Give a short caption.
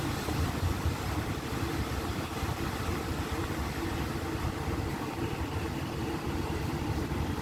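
Passenger train carriage running along the track, heard from an open window: a steady rumble of the running gear on the rails.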